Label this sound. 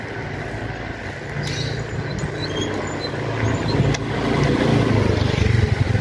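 motor scooter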